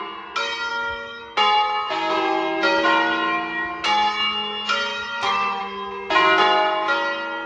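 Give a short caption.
Peal of five swinging church bells tuned in E-flat, cast by Crespi in 1853, ringing a short solemn 'concerto' sequence.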